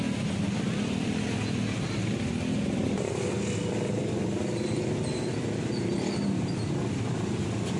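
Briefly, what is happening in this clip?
Motorcycle and scooter engines running steadily, with a crowd of people talking over them.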